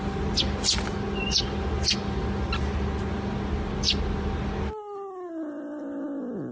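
A handful of short, high sparrow chirps over a steady hum. Then, for the last two seconds or so, a tabby-and-white cat gives one long, drawn-out meow that slides steadily down in pitch.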